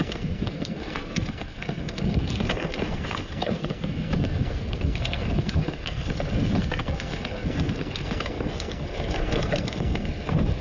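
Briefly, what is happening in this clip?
Polygon Bend R2 gravel bike ridden over a bumpy grass single track: wind buffeting the microphone over tyre rumble, with frequent small rattles and knocks from the bike jolting over the ruts.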